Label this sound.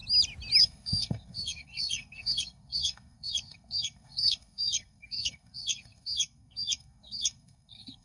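chick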